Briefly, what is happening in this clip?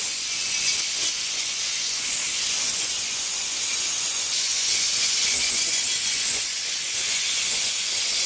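Handheld electric angle grinder with a diamond polishing pad running against the edge of a granite slab: a steady high-pitched hiss and motor whine whose pitch wavers as the pad is pressed along the stone.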